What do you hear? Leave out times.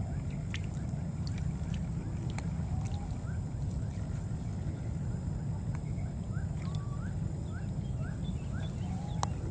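Outdoor ambience: a steady low rumble and a steady high hiss, with faint short rising chirps and small squeaks scattered throughout, some coming in quick runs of several.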